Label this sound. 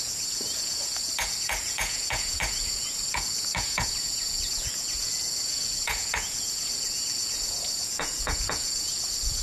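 hammer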